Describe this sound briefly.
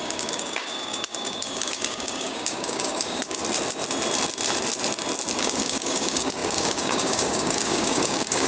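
Handheld blower driving air into a wood-and-charcoal fire pit, a steady rush of air over dense crackling as sparks fly, to revive a weakened fire.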